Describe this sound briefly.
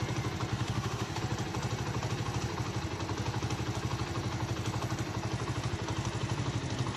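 Small single-cylinder Honda motorcycle engine running steadily at road speed, with wind rushing over the microphone.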